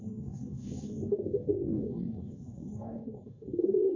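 Domestic pigeons cooing: low, rolling coos overlapping one another, loudest near the end.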